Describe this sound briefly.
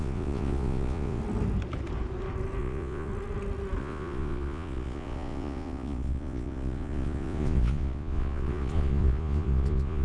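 Wind buffeting the microphone of a camera on a moving mountain bike, with a steady hum that slowly rises and falls in pitch and dips lowest late on.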